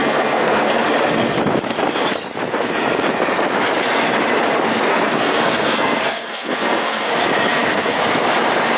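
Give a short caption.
Norfolk Southern freight train going by at close range.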